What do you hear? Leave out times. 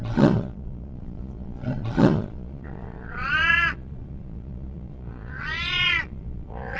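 Three animals in turn: deer giving high, quavering bleating calls.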